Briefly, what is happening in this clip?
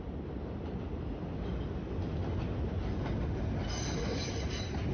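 New York City subway train coming closer and running past.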